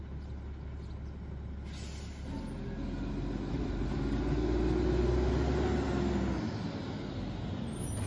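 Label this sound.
garbage truck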